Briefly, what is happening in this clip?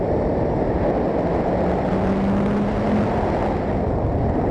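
Suzuki GSX-R sport bike's engine running under way, its pitch rising and falling as the throttle is worked, with wind rushing over the camera microphone.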